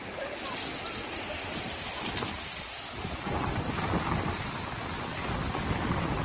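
Wind buffeting the microphone: an irregular low rumble over a steady hiss, growing much heavier about halfway through.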